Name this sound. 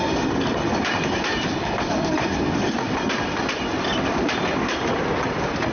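train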